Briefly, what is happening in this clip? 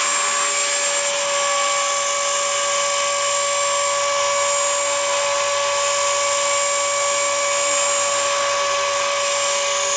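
EXI 450 SE electric RC helicopter (a T-Rex 450 clone) hovering.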